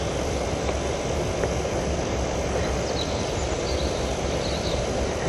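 Steady low outdoor background rumble with a few faint, short, high chirps from about three seconds in, and a brief click right at the start.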